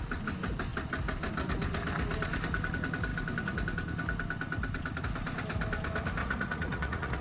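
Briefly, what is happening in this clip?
Two-wheel walking tractor's single-cylinder diesel engine running under load with a rapid, steady clatter as it hauls a trailer through mud and water.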